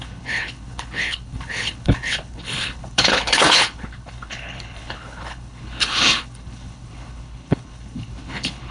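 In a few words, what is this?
file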